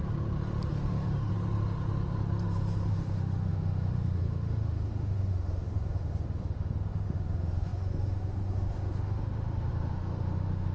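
Motorcycle engine running steadily under the rider while descending a steep, winding hill road.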